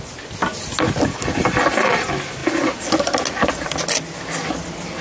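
Irregular small knocks, taps and rubbing of a cane rod being handled and turned on a wooden workbench.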